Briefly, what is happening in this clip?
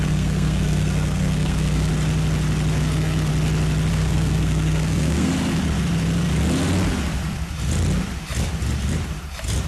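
Carbureted 327 small-block Chevy V8 with side pipes running loudly on a cold start.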